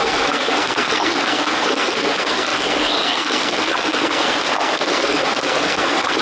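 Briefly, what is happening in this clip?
Shallow rocky stream babbling steadily, with scattered small clicks and splashes.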